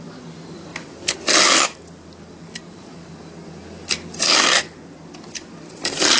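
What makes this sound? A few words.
tearing sheet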